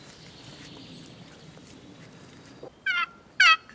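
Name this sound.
turkey call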